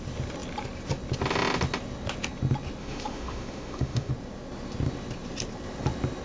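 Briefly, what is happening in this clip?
Paper and cardstock being handled on a cutting mat: scattered light taps and rustles as the pieces are set down and pressed.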